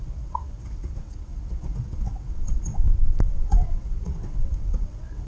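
Computer keyboard typing: near silence at first, then a run of short key clicks from about two seconds in, one of them sharper than the rest.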